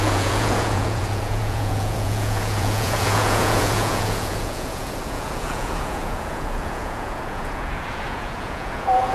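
Wind and breaking surf at the sea, a steady rushing noise, with a low steady hum underneath for about the first half that then stops.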